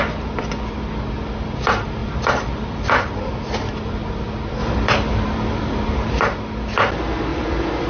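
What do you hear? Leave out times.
Chef's knife chopping cherry tomatoes on a bamboo cutting board: seven sharp, unevenly spaced knocks of the blade hitting the board.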